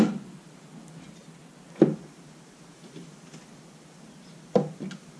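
Sliding glass panes of a Land Rover Perentie side window knocking against the frame and the new window lock as a hand shoves them, testing whether the lock holds them. A few sharp knocks: the loudest just after the start, another about one and a half seconds in, then a quick pair and smaller knocks near the end.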